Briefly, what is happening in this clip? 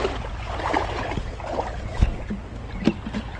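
Water sloshing and splashing irregularly, over a steady low rumble.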